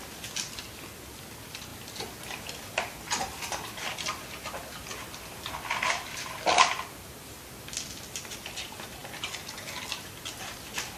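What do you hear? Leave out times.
Irregular clicks, taps and clatter, louder in a few clusters: a plastic snack cup knocked about on a tile floor and a Doberman eating puffs off the floor.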